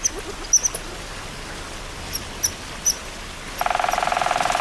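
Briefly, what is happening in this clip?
Forest ambience.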